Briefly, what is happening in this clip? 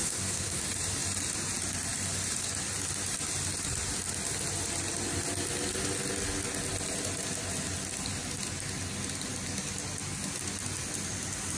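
TOMIX N-gauge E231-series model trains running past on track: steady wheel-on-rail rolling noise with rapid fine clicking, and a faint motor whine.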